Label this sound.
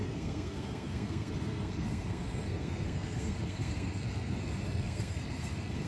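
train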